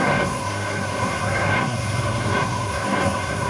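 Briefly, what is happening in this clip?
Vertical milling machine spindle running with a steady hum and whine while its cutting tool bores into a metal plate.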